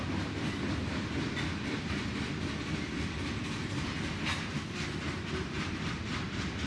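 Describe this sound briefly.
Freight train of tank cars rolling past: a steady rumble of steel wheels on rail, with a rhythmic clickety-clack as the wheels cross the rail joints.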